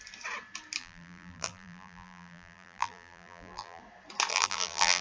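A small cardboard candy package handled in the hands: a few light, scattered clicks, then a short crinkling rustle near the end.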